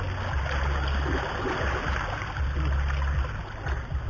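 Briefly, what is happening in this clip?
Gusty wind buffeting the microphone in uneven low rumbles, over a steady wash of small waves against breakwater rocks.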